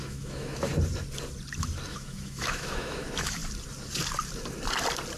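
Water sloshing and splashing against a small boat in a series of short bursts.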